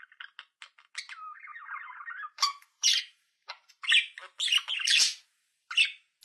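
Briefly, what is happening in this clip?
Budgerigar warbling and chattering.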